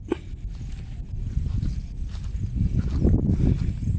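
Footsteps of someone walking through grass, with irregular low rumbling and thudding on the phone's microphone that grows louder over the last couple of seconds.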